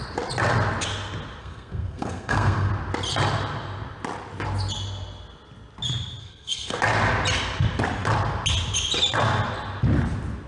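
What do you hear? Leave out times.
A squash rally.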